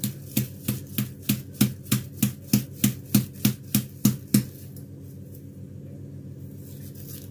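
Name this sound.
tapping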